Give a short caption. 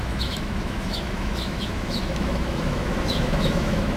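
Car ferry Ishitegawa's diesel engines and propellers running astern as she backs into her berth.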